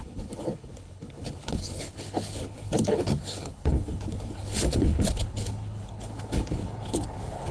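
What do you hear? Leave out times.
Electric saw cutting in two short bursts.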